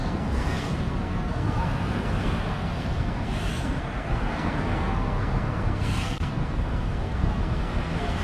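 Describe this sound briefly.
Steady outdoor traffic noise.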